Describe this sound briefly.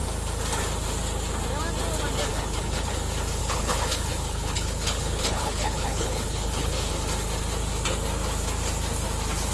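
Tractor diesel engine running steadily under load while pulling a tractor-mounted groundnut digger through the field.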